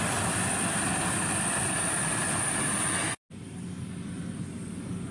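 FMWorld rice combine harvester's diesel engine and threshing machinery running steadily under load while cutting rice. It cuts off abruptly about three and a half seconds in, and a quieter combine running farther away follows.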